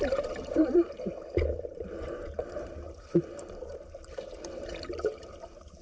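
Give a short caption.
Muffled underwater sound picked up by a submerged camera: a low rumble of water moving against it, with bubbling gurgles and a few sharp clicks.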